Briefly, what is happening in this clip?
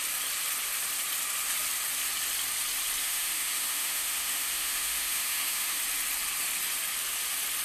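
Boneless chicken pieces sizzling as they fry in tomato masala in a steel kadhai, a steady hiss that grows a little louder.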